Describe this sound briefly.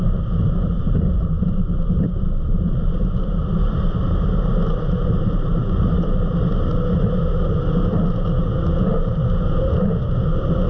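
Eliminator 31 XO Speedster powerboat running at high speed, around 65 to 80 mph: a loud, steady drone of its engines mixed with the rush of wind and water.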